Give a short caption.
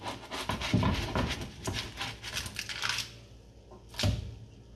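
A spatula scraping under baked zucchini patties on baking paper in a metal baking tray, lifting and turning them in a run of irregular strokes.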